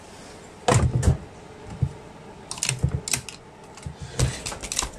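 A series of sharp clicks and knocks as a hand works the control knobs of an electric oven and takes hold of its door to open it, the loudest pair about a second in.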